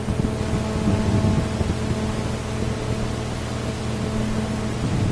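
Steady hiss and faint mains-like hum of an old recitation recording in a pause between verses, with a low rumble of background noise and one short thump about four seconds in.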